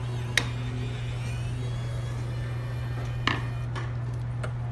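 Two sharp clicks about three seconds apart, with a faint third tick near the end, as a screwdriver works the screws of a drone's plastic gimbal mounting plate, over a steady low hum.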